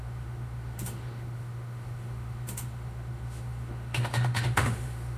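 Two single clicks, then a quick run of keystrokes on a computer keyboard about three and a half seconds in, as a password is typed into a prompt. A low steady hum runs underneath.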